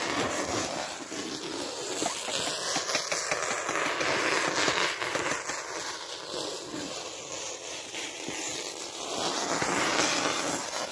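Plastic stretch film crackling steadily as it is pulled off the roll and wrapped around branch poles, swelling and fading as the roll moves.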